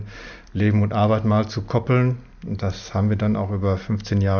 Weetfeld Alte Schule, Hamm, Germany - Conversation in the Old School...
We are gathered around the living room table in the old School of Weetfeld village, a historic building, and home to Rudi Franke-Herold and his family for over 30 years. Together with Stefan Reus, they are founding members of the “Citizen Association Against the Destruction of the Weetfeld Environment”. For almost 15 years, they have been a driving force of local environment activism. Rudi begins by describing the rural landscape around us, an ancient agricultural area. Archeological excavations document settlements from 600 BC. In 1999, Stefan and his wife Petra learnt about local government plans for a 260 ha large Industrial area, the “Inlogparc”, which would cover most of the Weetfeld countryside. With a door-to-door campaign, they informed their neighbours. A living-room neighbourhood meeting was the first step to founding a citizen organization in 2000.
entire conversation archived at: